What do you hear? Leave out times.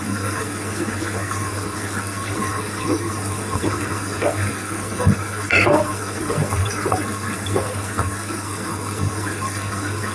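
Hoover front-loading washing machine on a wash cycle: wet laundry sloshing and swishing as the drum tumbles. Sharp knocks come now and then.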